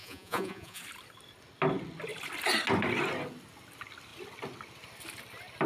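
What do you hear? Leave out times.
Scattered knocks and bumps on a wooden boat as collapsible mesh shrimp traps are handled.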